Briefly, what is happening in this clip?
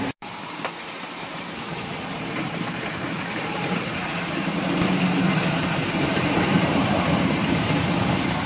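OO gauge model diesel train running along the track: a steady motor whirr and the rolling of wheels and wagons on the rails.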